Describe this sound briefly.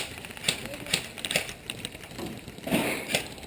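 Footsteps on dry, hard-packed dirt at a walking pace, each step a short crunch or click.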